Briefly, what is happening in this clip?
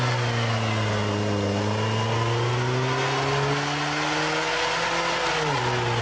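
Rear-wheel-drive coupe doing a burnout, its engine held at high revs over the rushing noise of the spinning rear tyres.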